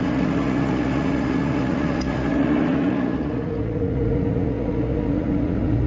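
Farm tractor engine running steadily, a constant drone with a faint change in tone about three seconds in.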